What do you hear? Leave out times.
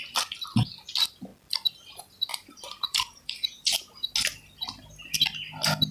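People chewing and smacking their lips over a meal of free-range chicken and rice eaten by hand: a run of irregular short wet clicks and smacks.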